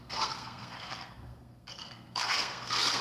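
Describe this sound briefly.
Small RC off-road truck driving in spurts across a concrete floor, its motor and gears running in bursts with quieter gaps between. Something sounds wrong with it, and the driver wonders whether the body is loose.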